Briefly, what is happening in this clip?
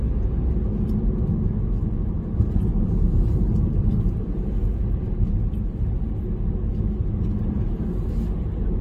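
Car driving on city streets.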